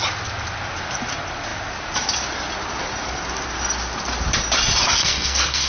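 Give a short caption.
Two dogs playing on paving stones.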